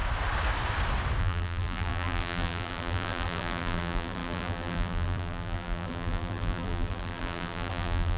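Wind-driven waves breaking and washing against a stone rip rap shoreline in 20-knot winds, the surf swelling and falling in repeated washes. Strong wind buffets the microphone, adding a steady low rumble.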